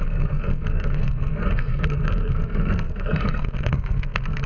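Wind buffeting an action camera's microphone and tyres rolling over a dirt trail at speed, loud and steady, with many rattling clicks from the rig and a couple of short squeaky glides.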